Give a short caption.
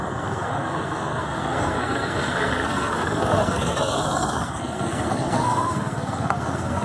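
Steady outdoor background noise, a continuous low rumble like distant traffic.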